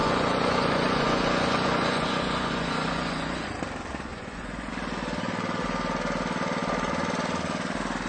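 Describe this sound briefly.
Single-cylinder petrol engine of an Oka walk-behind tractor running steadily.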